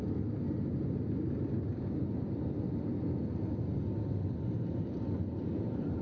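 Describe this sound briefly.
Jet airliner's engines at takeoff power heard from inside the cabin over the wing: a steady, loud, deep rumble with a faint whine as the plane rolls down the runway and lifts off.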